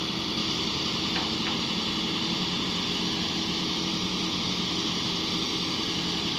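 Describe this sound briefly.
A vehicle engine running with a steady hum.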